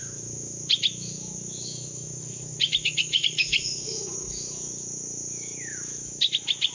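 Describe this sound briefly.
Yellow-vented bulbul fledgling calling for its parent.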